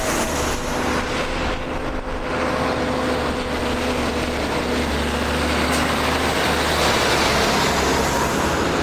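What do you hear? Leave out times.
Diesel engines of a convoy of farm tractors, a green John Deere and blue New Holland tractors among them, running steadily as they drive past one after another.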